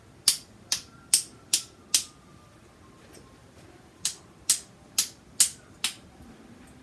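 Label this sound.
paintbrush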